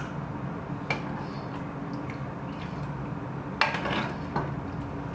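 A few scattered clinks and scrapes of a kitchen utensil against cookware as seafood sauce is poured over spaghetti, the sharpest a little under three and a half seconds in, over a steady low hum.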